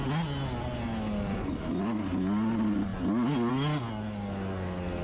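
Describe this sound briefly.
Motocross bike engine racing hard.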